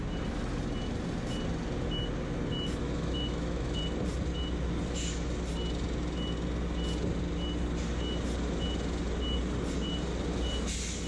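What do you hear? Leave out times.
Diesel tractor unit of a semi-truck reversing, likely backing up to couple a container trailer.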